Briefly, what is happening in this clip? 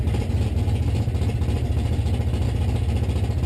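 Big-tire drag race car's engine started, heard from inside the car.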